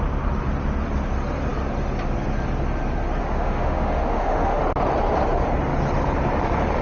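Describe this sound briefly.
City street traffic with a heavy vehicle's engine running close by, a steady low drone.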